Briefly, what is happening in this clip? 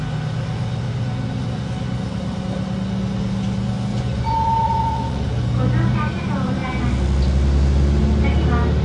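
KiHa 120 diesel railcar engine idling steadily.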